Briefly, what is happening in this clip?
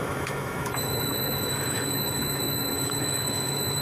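Boxford lathe running for a thread-cutting pass: a steady mechanical whir of motor and gears with a clock-like ticking.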